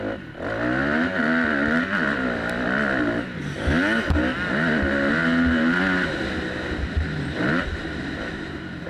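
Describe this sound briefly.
Dirt bike engine revving hard, rising and dropping over and over as the throttle is opened and shut through the track's corners and jumps, with scattered knocks from the bumps, heard close up from an onboard camera.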